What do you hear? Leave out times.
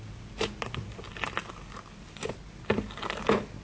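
Slime in a plastic palette being poked, squeezed and pulled: scattered crackles and small pops, with two longer stretches of crunching and a few sharp clicks.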